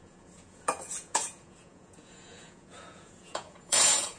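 Stainless-steel saucepan clinking twice as the last of the sauce is scraped out of it over the gratin dish, then a louder clatter near the end as the pot is set down on the glass-ceramic hob.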